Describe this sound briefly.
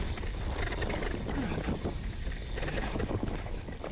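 Hardtail mountain bike descending a rough, rutted trail at race pace: continuous rattling and clattering of the frame, chain and tyres over the ground, over a steady rumble of wind on the microphone.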